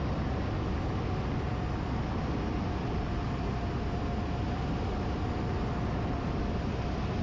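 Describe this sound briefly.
KTM 1290 Super Adventure motorcycle at road speed, heard as heavy wind noise on the microphone with the V-twin engine running underneath.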